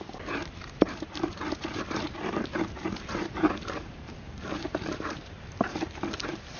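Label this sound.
grinding stone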